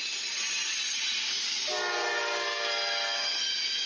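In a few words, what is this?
train horn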